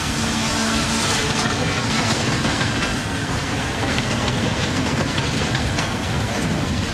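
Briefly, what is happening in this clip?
Freight cars rolling past, with steel wheels running on the rails in a steady rumble and a few faint short squeals.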